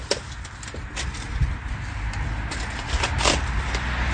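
A car passing on a road, its rumble and tyre hiss building toward the end. A few sharp clicks and knocks of packages being handled come near the start and again about three seconds in.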